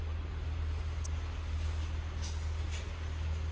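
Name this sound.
rumble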